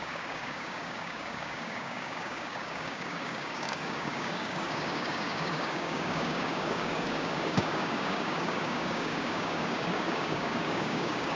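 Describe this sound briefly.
Shallow, rocky stream running over stones and small falls.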